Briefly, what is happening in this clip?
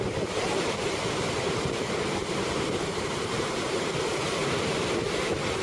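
Heavy surf on a rough sea, waves breaking continuously, with wind buffeting the microphone.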